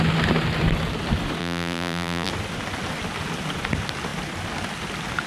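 Light drizzle falling: a steady hiss with a few sharp ticks of single drops. A low steady hum stops about half a second in.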